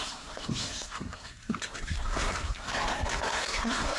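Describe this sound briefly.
Water splashing and churning as a hooked redfish thrashes at the surface beside the boat.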